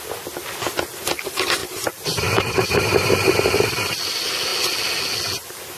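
A camera's zoom motor whirring with a steady high whine for about three seconds, starting about two seconds in and cutting off suddenly. Irregular clicks and taps come before it and during it.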